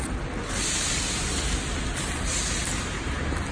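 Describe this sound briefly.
Steady outdoor background noise with a low rumble like distant traffic.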